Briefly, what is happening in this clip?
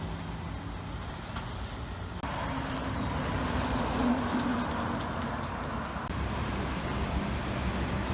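Diesel engines of heavy trucks, a tractor-trailer and dump trucks, pulling past one after another over road and traffic noise. The engine note shifts in pitch as they accelerate.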